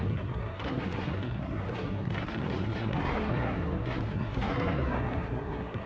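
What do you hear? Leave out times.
Battle sound on an old film soundtrack: a dense run of artillery and gunfire blasts, irregular and overlapping.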